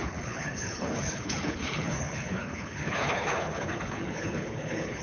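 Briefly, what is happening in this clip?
Freight cars of a passing KCSM freight train rolling along the track, steel wheels running on the rails.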